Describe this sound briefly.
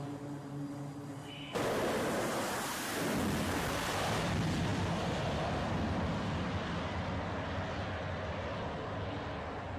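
A C-2A Greyhound's twin turboprop engines running with a steady, multi-tone propeller drone.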